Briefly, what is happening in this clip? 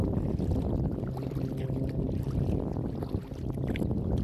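Wind buffeting the microphone of a bow-mounted phone on a kayak under way, a steady low rumble, with a few faint splashes of water now and then.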